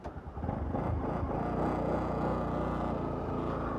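Bajaj Pulsar NS200 motorcycle's single-cylinder engine running as the bike moves off, its sound building over about the first second and then holding steady.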